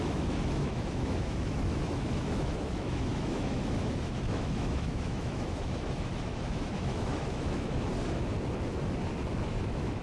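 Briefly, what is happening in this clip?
Steady wind rushing over a motorcycle helmet camera's microphone while riding at road speed, heavy and low, with road and engine noise blended into it.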